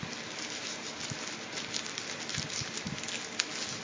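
Small clear plastic bag crinkling and rustling in the hands, an irregular run of light crackles.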